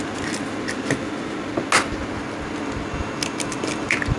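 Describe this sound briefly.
Eggs being cracked on a glass mixing bowl and dropped in: a run of small shell clicks and taps.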